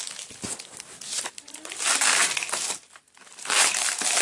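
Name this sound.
paper wrapping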